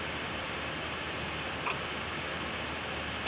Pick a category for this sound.
Sound effects > Objects / House appliances